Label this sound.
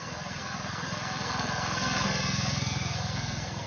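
motorbike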